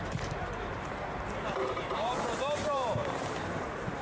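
Football pitch sound: distant shouts from players, in a few rising-and-falling calls through the middle, over a steady outdoor background. A sharp thump sounds about a third of a second in, and a softer one near the end of the calls.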